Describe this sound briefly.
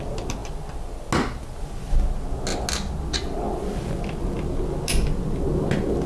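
Plastic building-brick tiles being pressed onto the studs of a baseplate: a few scattered sharp clicks.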